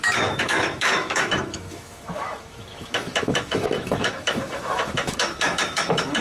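Metal cattle crush and its gates clanking and rattling, many irregular knocks in quick succession, as cattle push and are moved through the crush.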